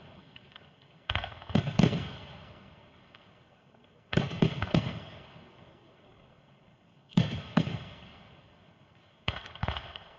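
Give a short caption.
Aerial firework shells bursting overhead.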